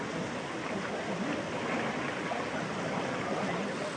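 Steady rushing noise, like running water, with faint voices underneath.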